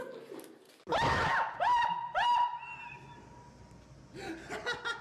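A person screaming in fright: three sharp, high-pitched screams about half a second in, the last one trailing off.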